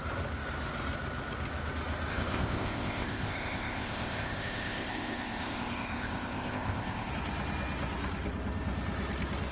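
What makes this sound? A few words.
diesel engine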